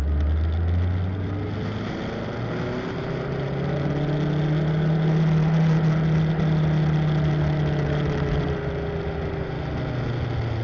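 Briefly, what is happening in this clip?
Motorcycle engine running under way on a winding road.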